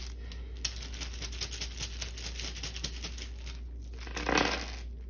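Small wooden letter and number tiles being shaken and rattled together, a dense run of quick clicks, with a louder rustling swish about four and a half seconds in.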